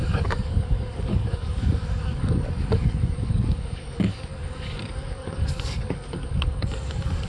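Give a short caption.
Honeybees buzzing steadily around an open hive, over a low rumble.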